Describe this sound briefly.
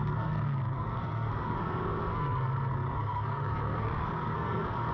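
A tube-frame dirt-track racing car's engine running hard under load, heard from under the car. Its note rises and falls with throttle and gears over a steady rush of tyres, dirt and wind.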